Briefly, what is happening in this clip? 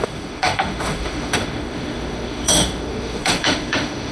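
Kitchen utensils working in a nonstick frying pan of browning ground beef: a spatula scraping and knocking against the pan and a spoon clinking as grease is spooned out of the tilted pan into a small dish.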